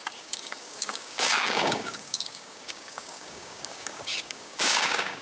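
Two shotgun shots about three and a half seconds apart, each trailing off over about half a second.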